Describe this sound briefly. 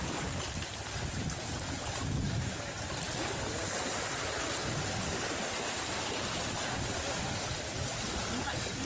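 Shallow seawater sloshing and lapping around people wading, under a steady outdoor wash of noise and faint voices.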